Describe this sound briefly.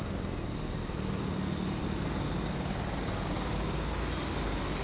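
City street traffic heard from a moving bicycle: a steady low rumble of vehicles and road noise, with no break.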